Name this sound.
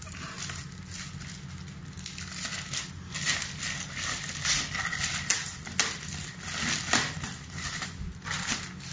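plastic bag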